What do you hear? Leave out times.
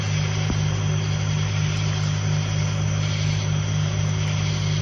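A steady low mechanical hum from a small motor.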